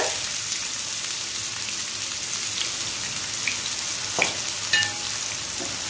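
Chopped garlic sizzling steadily in hot oil with dried red chillies in a frying pan, with two light clicks near the end.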